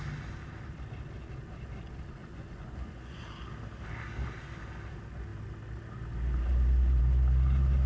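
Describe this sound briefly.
Toyota Land Cruiser HZJ78 troopy's 1HZ inline-six diesel engine running as the truck drives along a dirt road, with a low rumble.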